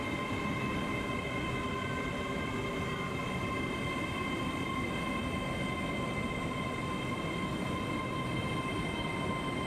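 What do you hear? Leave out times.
An East Midlands Railway Class 158 diesel multiple unit runs past.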